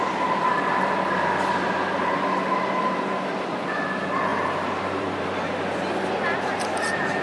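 Small dogs yipping and whining over the steady chatter of a crowd in a large, echoing hall.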